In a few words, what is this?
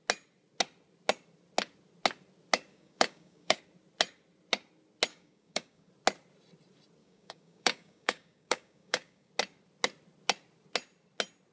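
hammer on anvil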